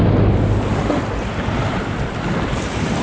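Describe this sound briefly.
Shallow seawater sloshing and lapping around a wader's legs, with wind noise on the microphone.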